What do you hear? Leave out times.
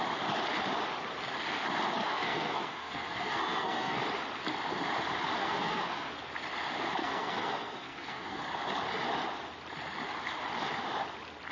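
River waves lapping and washing up a concrete boat ramp.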